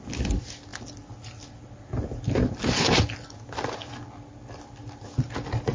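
Cardboard snack-cake box handled close to the microphone: scattered rustles and scrapes, with the loudest, sharpest one about two and a half seconds in and a few lighter ticks near the end.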